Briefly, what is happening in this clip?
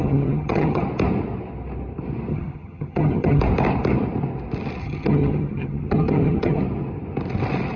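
Aerial fireworks going off, heard through a window: a steady run of sharp bangs and crackling pops, some coming in quick clusters, over a continuous low rumble of more distant explosions.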